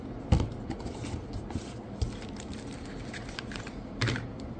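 Light handling of a cardboard card-game deck box and its contents: soft taps, knocks and rubs, the clearest about half a second in and again about four seconds in.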